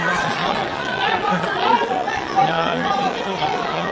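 Several people talking at once in indistinct, overlapping chatter.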